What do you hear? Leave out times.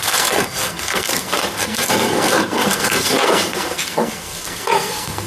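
Serrated bread knife sawing back and forth through a crusty stone-oven baguette sandwich, the crust rasping and crackling in quick strokes.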